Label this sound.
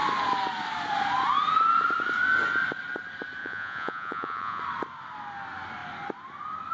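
fire truck siren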